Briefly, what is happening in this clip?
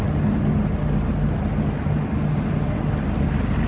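Steady low drone of a passing cargo coaster's diesel engine, heard across the water.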